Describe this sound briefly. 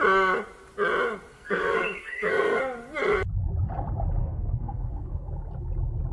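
Deer calling: about ten short, pitched calls in quick succession.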